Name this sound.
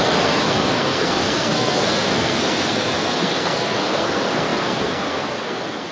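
sea waves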